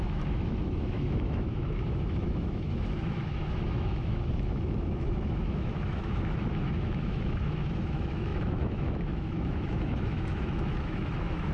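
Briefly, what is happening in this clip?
Wind rushing over the microphone during a fast downhill on a gravel bike, with the tyres rumbling over gravel; a steady, unbroken noise.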